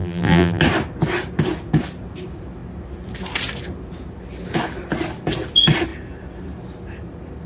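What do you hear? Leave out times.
Plastic donut cutter pressed again and again through soft dough onto a parchment-covered counter.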